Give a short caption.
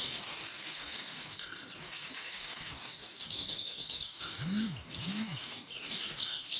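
Small cage birds chirping and twittering.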